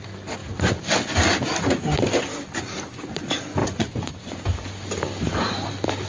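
Handling noise of fuel injectors and fuel rails in a cardboard box: cardboard rubbing and scattered light clicks of small parts, over a steady low hum.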